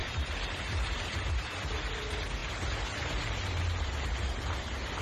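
Car driving through floodwater: the tyres churn and throw up a steady wash of spray, with wind buffeting the microphone as a low, uneven rumble.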